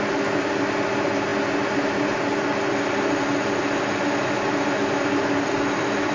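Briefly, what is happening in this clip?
Brown & Sharpe milling machine running steadily, its motor and vertical-head gearing giving an even hum with several fixed tones, while a tap drill is fed into the work with the quill.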